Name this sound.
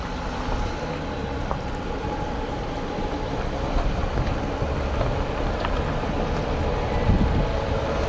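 van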